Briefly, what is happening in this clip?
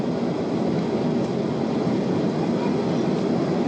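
Steady cabin noise inside a jet airliner taxiing: an even hum of the engines and air systems at taxi power.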